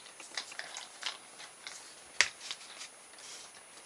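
Small metal kit parts and a plastic motor base being handled on a tabletop: light scattered clicks and rustles, with one sharper click about two and a half seconds in.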